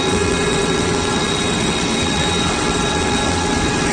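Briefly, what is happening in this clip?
Military helicopter heard from inside its cabin, engines running: a steady dense noise with several unchanging tones and a high steady whine on top.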